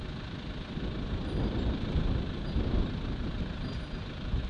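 A vehicle driving: a low rumble of engine and road noise that swells about one and a half seconds in.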